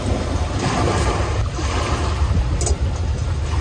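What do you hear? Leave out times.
Steady low rumble of wind and surf, with a few light clicks and taps as a collapsible wire-coil coffee dripper and other small camping gear are handled.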